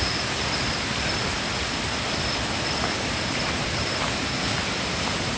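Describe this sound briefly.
Rainforest insect chorus: a steady high-pitched drone over a dense hiss of insects, with a few faint footsteps on the dirt trail.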